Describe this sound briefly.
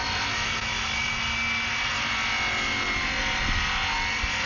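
Milwaukee cordless circular saw running and cutting through a PVC sheet, a steady high-pitched whine.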